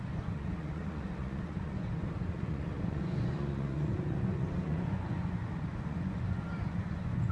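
Diesel-electric locomotive idling nearby, a steady low drone.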